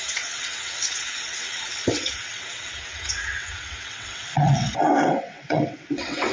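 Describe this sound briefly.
Hot oil sizzling steadily as batter-coated cauliflower deep-fries in a pan.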